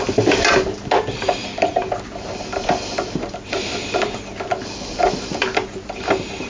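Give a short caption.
Hand screwdriver driving the cover screws back into the metal case of a QNAP TVS-x72XT NAS: irregular small clicks and short metal scrapes.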